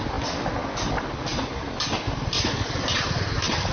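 Motorbike engine running steadily while riding along a street, with road and traffic noise and short hissing bursts about twice a second.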